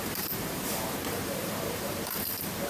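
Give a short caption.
A handful of faint, light clicks of metal tweezers picking a tiny surface-mount capacitor out of a plastic compartment parts box, over low room noise.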